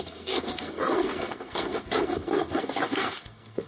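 A pen scribbling a signature on a sheet of paper laid on a cardboard box, in quick, irregular scratchy strokes.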